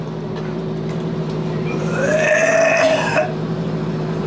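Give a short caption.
A man retching over a toilet bowl, with two strained heaves.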